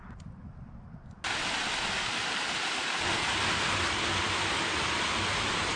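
Waterfall rushing steadily down a rock slab, coming in suddenly about a second in and cutting off abruptly near the end. Before it, only a faint background with a few light clicks.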